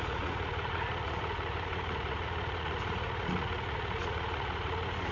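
Heavy diesel engine idling steadily, with a few faint clicks now and then.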